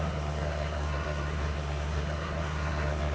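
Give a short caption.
Engine of an earth-moving machine running steadily under load while pushing out trees and dirt, with a higher whine over it and a few sharp clanks.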